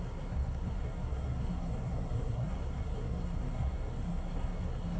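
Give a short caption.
Jeep Wrangler's engine idling, heard as a steady low rumble inside the cabin.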